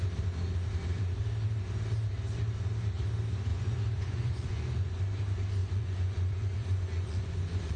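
Glassblower's bench torch burning steadily, its flame giving a constant low rumble with a faint hiss above it as borosilicate tubing is heated in it.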